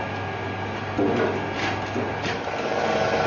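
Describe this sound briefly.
Slitmaster French fry cutter running with a steady motor hum and frequent sharp clacks from potatoes inside the cutting head.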